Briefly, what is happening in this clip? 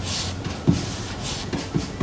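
Paintbrush stroking along the edge of a painted kitchen cabinet panel.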